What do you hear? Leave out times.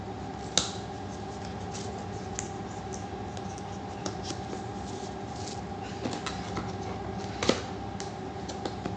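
Small cardboard product boxes handled on a tabletop: scattered taps, knocks and light scrapes, a few louder knocks now and then. A faint steady hum sits underneath.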